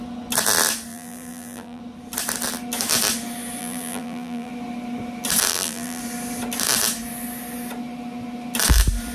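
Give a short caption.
Angle grinder running steadily, grinding down the weld seam on a thin steel door-skin patch panel.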